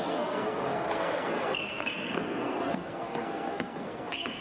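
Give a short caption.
Basketball being played in a sports hall: shoes squeaking again and again on the court floor, with the ball bouncing.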